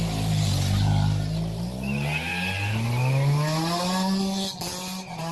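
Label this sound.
car engine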